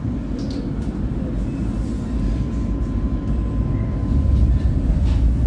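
Oslo Metro train running, heard from inside the carriage: a steady low rumble of wheels on rail that grows louder over the last second or two.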